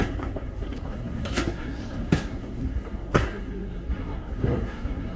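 Supermarket ambience: a steady low hum with a few scattered sharp clacks and knocks, the two loudest in the middle.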